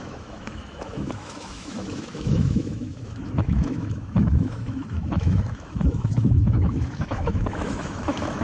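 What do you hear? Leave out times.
Wind buffeting the microphone in irregular gusts over water rushing and splashing around a surfski on the open sea.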